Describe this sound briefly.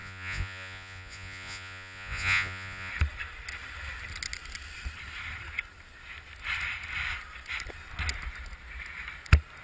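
Wind buffeting an outdoor microphone.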